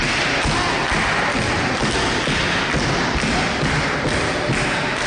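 Steady rhythmic thumping, about two beats a second, over a loud continuous din.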